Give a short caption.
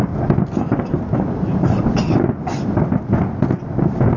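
Aerial fireworks display: many shell bursts in quick succession, sharp bangs over a continuous low rumble.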